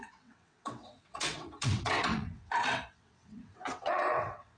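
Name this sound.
dog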